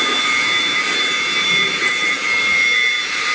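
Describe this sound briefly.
Greenworks cordless electric leaf blower running steadily: a high motor whine over the rush of air.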